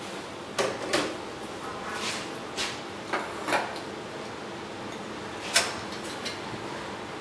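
A few light knocks and clinks of an electric kettle being put back and a plastic AeroPress and glass carafe being handled, with the sharpest click about five and a half seconds in, over a steady background hum.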